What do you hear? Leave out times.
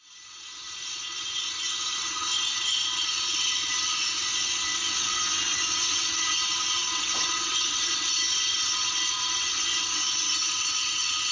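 Electric angle grinder with its disc held on the welded steel hub ring of a tractor wheel plate, grinding the weld with a steady, loud, high whine.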